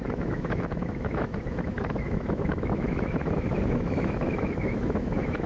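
Wind rushing over the microphone of a moving motorbike, a steady loud rumble that buries the engine and road noise.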